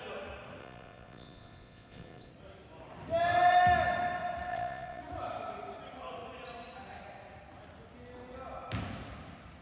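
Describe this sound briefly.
Basketball bouncing on a hardwood gym floor, repeated sharp thuds echoing in a large hall, with players shouting now and then.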